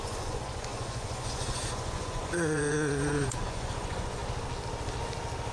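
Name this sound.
motorcycle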